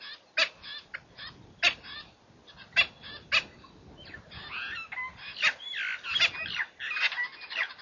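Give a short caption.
A mixed group of birds in a thorny shrub, glossy starlings and grey go-away-birds among them, calling and chattering, with many quick chirps and sharp clicks.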